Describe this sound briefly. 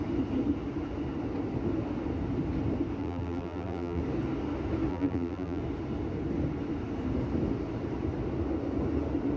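Cabin running noise of an ex-Tokyo Metro 6000 series electric commuter train moving along the line: a steady rumble of wheels on rail with a constant drone that does not rise or fall.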